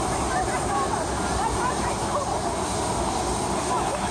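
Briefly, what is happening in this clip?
Loud, steady outdoor background noise, a continuous rumble and hiss, with faint distant voices or shouts rising and falling through it.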